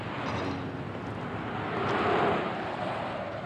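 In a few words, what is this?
traffic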